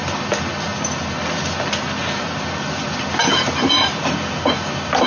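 Cardboard shipping box being lifted and shifted, with a handful of sharp knocks and scrapes in the last two seconds; before that only a low steady room hum.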